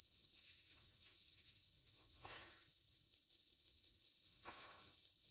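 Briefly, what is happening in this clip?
A chorus of many farmed crickets chirping in a rearing pen: a dense, steady, high-pitched trill.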